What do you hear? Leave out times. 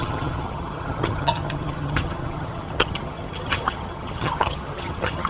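Wellington boots wading through shallow floodwater on a path, irregular splashing steps over a steady rush of flowing floodwater.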